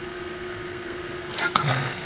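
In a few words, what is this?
voice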